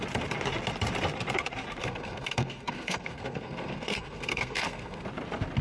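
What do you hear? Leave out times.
Steady rain falling on a car, heard from inside the cabin.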